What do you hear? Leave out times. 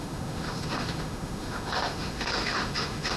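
Red fox eating from a bowl.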